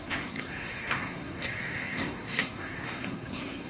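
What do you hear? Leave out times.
Fingers mixing and pressing rice on a stainless steel plate: soft sticky squishing broken by several sharp clicks.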